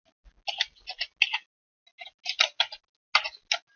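Computer keyboard typing: quick runs of light key clicks with short pauses between them.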